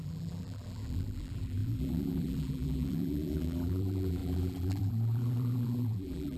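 Jeep Wrangler Unlimited's engine pulling under load on an off-road trail: the revs climb about a second in, hold with slight wavering, then drop briefly and pick up again near the end.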